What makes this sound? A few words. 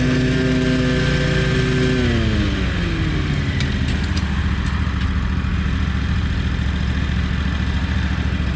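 lawn mower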